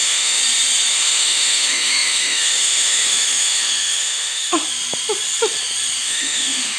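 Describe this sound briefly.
Revell Technik X-Wing quadcopter drone's four small electric motors and propellers whining in flight, the pitch wavering as the throttle changes.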